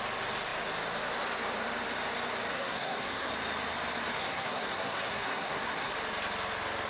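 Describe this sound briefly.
Engine of a portable band sawmill running steadily.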